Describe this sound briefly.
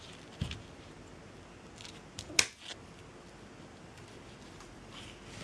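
Scissors snipping jute cord in short, scattered cuts, with a few soft knocks of handling on the work surface.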